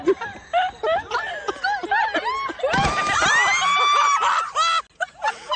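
People's voices shrieking and laughing, with one long high-pitched yell about three seconds in and a quick run of laughter near the end.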